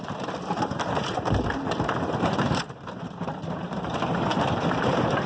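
Marble-sized hail hitting an all-aluminum RV trailer's roof and walls, heard from inside as a dense, continuous clatter of hits. There is a deep thump about one and a half seconds in, and the clatter grows louder in the second half.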